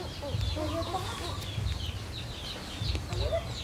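Chickens: low clucking under a steady run of short, high, falling peeps, about three a second.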